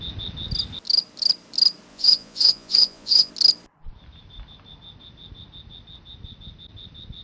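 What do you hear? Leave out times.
Crickets chirping at night in a fast, steady, pulsing high trill, over a low rumble with a few sharp knocks. The trill cuts in and out abruptly.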